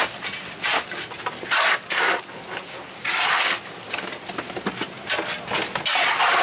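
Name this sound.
shovel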